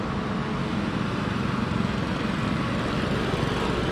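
Several riding lawn mowers and garden tractors driving past in a line, their small engines running together in a steady rumble.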